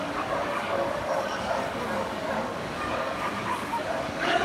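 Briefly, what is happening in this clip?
A dog yipping and barking over the steady babble of a crowded hall.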